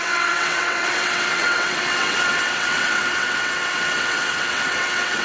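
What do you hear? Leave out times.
Radio-controlled plane's motor and propeller heard from a camera on board, running as a steady whine with a stack of overtones.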